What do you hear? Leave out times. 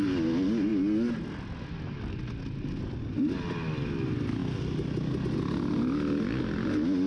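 Off-road dirt bike engine revving continuously, its pitch rising and falling again and again with throttle and gear changes. There are a few short knocks and rattles from the bike.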